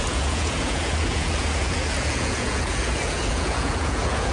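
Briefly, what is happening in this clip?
Shallow river water rushing steadily over a low step and stones, an even splashing hiss, with a steady low rumble underneath.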